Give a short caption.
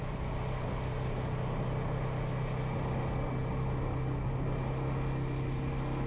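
Yamaha XSR125's single-cylinder four-stroke engine running at a steady cruise.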